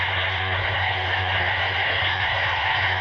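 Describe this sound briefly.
Jet engines of a Boeing 767-300ER landing, almost certainly its Rolls-Royce RB211-524H turbofans.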